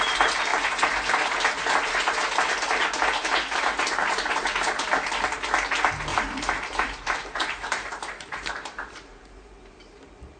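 Audience applauding, the clapping thinning out and dying away about eight and a half seconds in.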